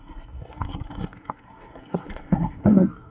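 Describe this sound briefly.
Water splashing and sloshing around a swimmer surfacing at a boat's ladder and climbing out.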